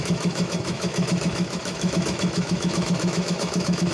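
Domestic sewing machine stitching steadily, the needle running with a fast, even rhythm.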